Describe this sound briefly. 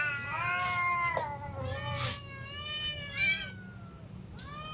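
Several hungry cats meowing over one another, many overlapping rising-and-falling meows at once.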